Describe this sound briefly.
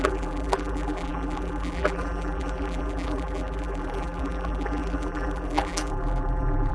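Steel ladle stirring a thick curry in a metal pan, with a few light clicks of the ladle against the pan, about five in all, over a steady hum.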